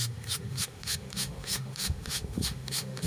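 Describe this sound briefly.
The threaded 6061 aluminium end cap of a OneTigris waterproof capsule being twisted open by hand.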